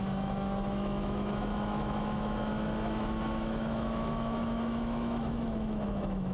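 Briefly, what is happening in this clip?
Peugeot 106 rally car's engine heard from inside the cockpit, pulling hard at high revs.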